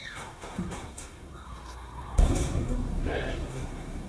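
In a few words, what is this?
elevator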